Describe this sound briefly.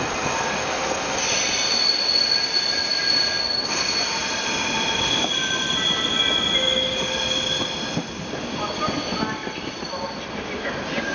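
Passenger coaches of a departing train hauled by a ČD Class 242 electric locomotive rolling past, their wheels squealing on the curved station track in high, steady tones that come and go, changing pitch several times.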